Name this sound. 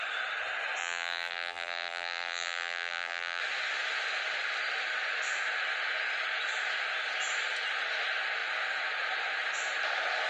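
noise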